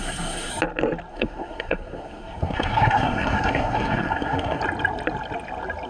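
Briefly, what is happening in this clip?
Scuba breathing heard underwater through the camera's housing.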